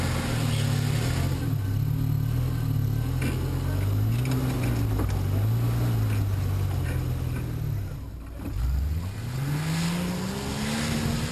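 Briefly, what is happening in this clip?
An off-road 4x4's engine rock crawling, revving up and down unevenly under load.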